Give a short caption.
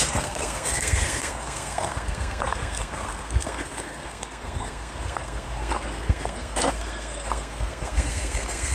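Footsteps of a person walking through dry grass and along a dirt and gravel road shoulder, with scattered sharper clicks of steps on stones.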